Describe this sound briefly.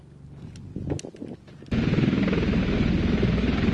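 MV-22 Osprey tiltrotor in helicopter mode hovering close to the ground.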